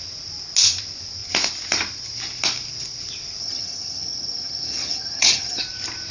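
Maize cobs roasting on a wire grill over glowing charcoal, with about five sharp crackling snaps, the loudest about half a second in and again near the end. A steady high-pitched hum runs underneath.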